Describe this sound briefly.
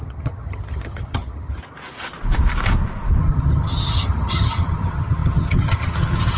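Folding camp cot being set up.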